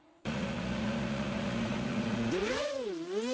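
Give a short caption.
A ZMR250 FPV racing quadcopter lies in the grass: a few light knocks and rustles with its motors near quiet.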